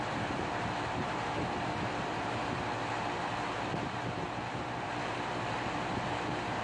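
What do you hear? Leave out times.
2001 Carrier 5-ton central air conditioner running steadily: an even rush of fan noise over a steady hum, with no change in speed or pitch.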